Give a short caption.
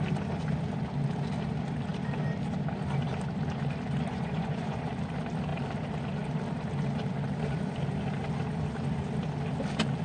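Egg curry simmering in a kadai: a steady low bubbling and hiss.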